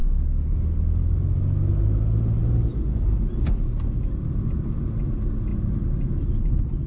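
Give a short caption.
Inside the cabin of a 1989 Suzuki Khyber, its G10 993 cc three-cylinder petrol engine running with road noise as the car drives.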